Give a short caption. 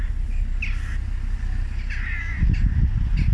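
A large flock of crows cawing, many short calls overlapping at uneven intervals.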